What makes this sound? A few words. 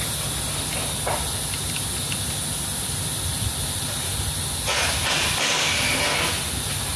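milling machine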